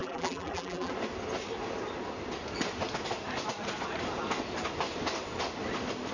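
Passenger train running, heard from inside a carriage: a steady rumble with frequent sharp clicks and clatter from the wheels on the rails. It cuts in suddenly just after the start.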